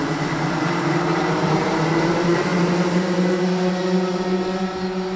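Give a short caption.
A pack of racing karts with two-stroke Rotax Junior Max engines, running hard with the pitch rising and falling as they accelerate and back off.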